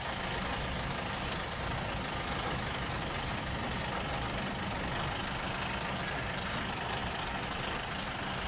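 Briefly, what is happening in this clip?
Steady engine and road noise heard from inside a vehicle's cabin as it drives along a rough, wet dirt track.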